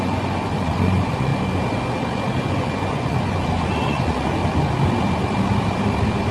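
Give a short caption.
Steady low mechanical rumble with a faint, constant high-pitched whine above it.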